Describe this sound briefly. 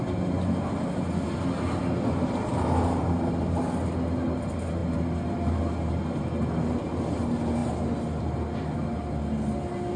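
Diesel-hauled freight train running past, a steady locomotive engine drone over rail and wagon noise.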